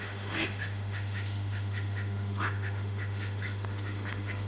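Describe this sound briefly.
Mallard ducks quacking in quick runs of short, repeated calls, with a few louder calls scattered through.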